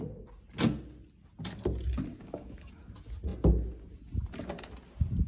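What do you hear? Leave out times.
Hotel room door with a lever handle being opened and shut: a run of irregular clunks and thuds.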